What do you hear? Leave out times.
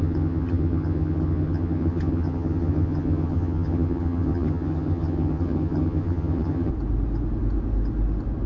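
Car driving at speed on a highway: a steady low rumble of tyre, road and engine noise.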